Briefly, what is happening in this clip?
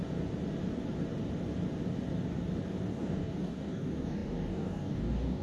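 Bus engine and road noise heard from inside the cabin: a steady low rumble with whines that rise and fall in pitch as the bus changes speed.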